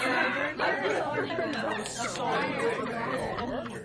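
Several people's voices chattering and laughing over one another, a jumble of overlapping talk.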